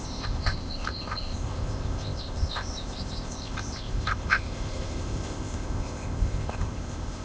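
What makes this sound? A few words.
duck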